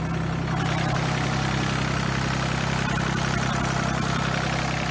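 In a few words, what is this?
diesel engine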